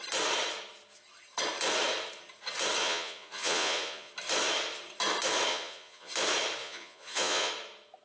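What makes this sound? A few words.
hammer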